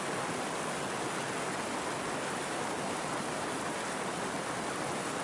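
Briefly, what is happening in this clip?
Heavy rain falling on the sea surface: a loud, steady, even hiss with no break.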